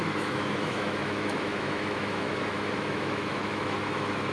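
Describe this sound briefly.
Hammer tapping a transfer punch to mark hole centres on steel armor plates: scattered sharp metallic taps, a few ringing briefly.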